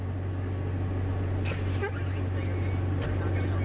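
Car engine idling, a steady low hum heard from inside the cabin, with a faint voice briefly about two seconds in.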